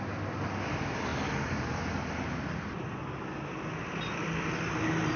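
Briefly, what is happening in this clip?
Road traffic.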